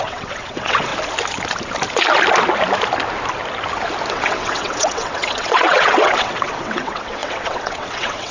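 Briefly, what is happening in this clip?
Canoe paddle strokes in choppy water.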